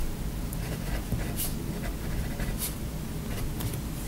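Pen writing on paper: faint, irregular scratching strokes as two words are handwritten.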